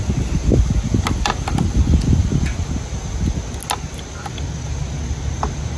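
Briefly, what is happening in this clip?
Small metal clicks and ticks of a Torx key working the screw in a motorcycle handlebar lever perch while fitting a new lever.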